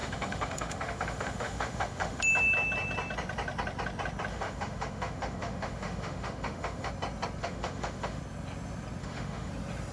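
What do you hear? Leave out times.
Heavy excavator diesel engine running steadily with a fast, even throb.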